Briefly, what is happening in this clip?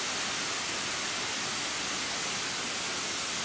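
Two jet dragsters' turbine engines running on the starting line.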